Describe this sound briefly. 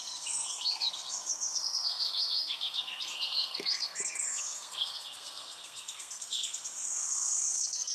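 Small songbirds chirping and singing in many short, overlapping phrases.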